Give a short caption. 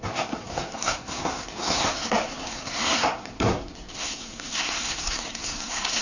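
Packaging crinkling and rustling as a flexible microfiber duster is unpacked by hand.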